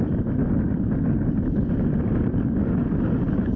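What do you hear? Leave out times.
Heavy wind buffeting the microphone on a kayak moving through choppy water, a steady low rumble with the odd splash of water against the hull.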